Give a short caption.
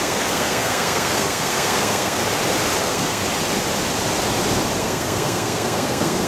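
Ocean surf breaking on a rocky shore: a loud, steady wash of waves with no pause.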